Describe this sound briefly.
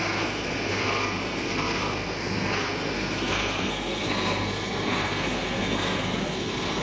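Chocolate-filled puffed-snack processing line running: steady machinery noise with a constant low hum and a faint, regular pulsing beat.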